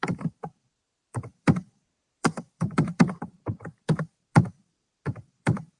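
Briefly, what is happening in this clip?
Typing on a computer keyboard: irregular clusters of sharp key clicks with short pauses between them, as a command is entered at a terminal.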